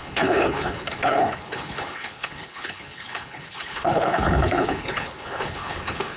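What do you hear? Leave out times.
Kassel 31-day pendulum wall clock ticking steadily.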